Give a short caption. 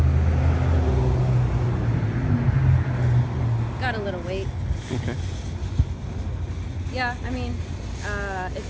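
City bus pulling away from the stop.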